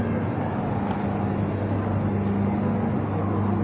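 Steady low hum and general background noise of a supermarket's sales floor.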